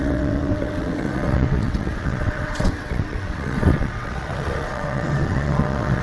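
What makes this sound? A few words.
wind noise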